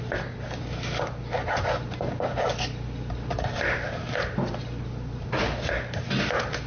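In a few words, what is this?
knife chopping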